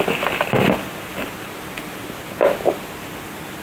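Light clicks and knocks of hard plastic star-shaped LED lights being handled and set down on a wooden floor: a short cluster in the first second, the loudest just before a second in, then two quick clicks about two and a half seconds in.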